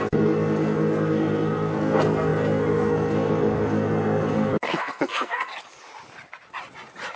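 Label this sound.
engine, dog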